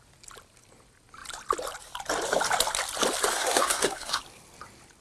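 Water splashing and sloshing, starting about one and a half seconds in and lasting about three seconds, as a freshly caught rainbow trout thrashes while being unhooked.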